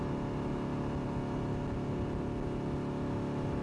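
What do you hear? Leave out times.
Motorboat engine running steadily at towing speed, a constant low hum over the rush of wind and wake water.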